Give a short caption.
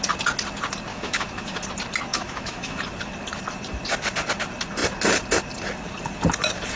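A person slurping and chewing ramen noodles: scattered short wet slurps and mouth clicks.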